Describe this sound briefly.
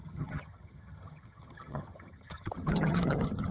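Sea water sloshing and splashing around a phone in a waterproof case as it dips under the surface and out again, muffled by the case, with a steady low rumble and many sharp splashes or knocks.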